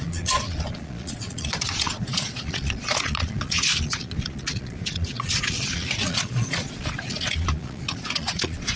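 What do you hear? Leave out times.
Dogo Argentino puppy scrambling and rolling on a plastic sheet and fallen leaves: irregular crinkling, crackling and crunching.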